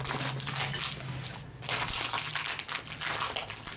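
Metallised plastic wrapper of a packaged cocoa cake crinkling and crackling as it is squeezed and handled. The crinkling comes in two spells, with a short lull a little before halfway through.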